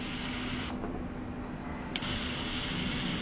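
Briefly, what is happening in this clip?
Ultrasonic cleaner running a tank of water, its cavitation making a loud high-pitched hiss that switches on and off.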